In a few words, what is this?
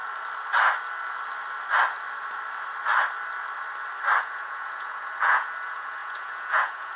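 model locomotive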